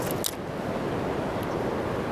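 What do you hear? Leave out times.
Steady rush of a shallow river running over gravel and stones.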